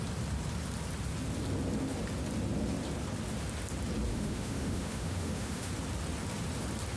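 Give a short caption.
Heavy rain falling steadily, with rolling thunder rumbling low several times.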